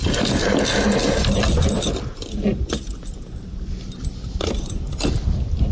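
Metal clinking and jingling of a spinnerbait's blades and hooks as a bass is unhooked by hand, with rustling handling noise and a few sharp clicks.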